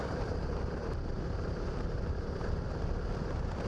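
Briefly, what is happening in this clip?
Suzuki Gixxer single-cylinder motorcycle engine running steadily while riding, with wind rumble on the helmet-camera microphone.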